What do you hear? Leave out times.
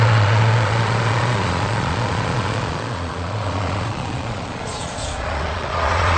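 Scania T93 concrete mixer truck's 9-litre straight-six diesel running as the truck drives up and past, growing louder, its engine note stepping down and back up several times as it changes gear and speed.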